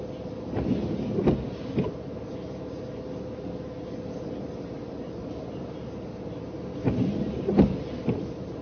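Steady hum of a stopped car, heard from inside the cabin. Twice, about half a second in and again about six and a half seconds in, a brief cluster of knocks and scraping rises above it.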